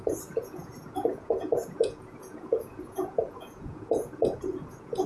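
Writing on a board: a faint run of short, irregular taps and scrapes, several a second, as letters are written out.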